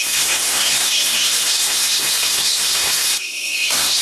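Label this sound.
bench grinder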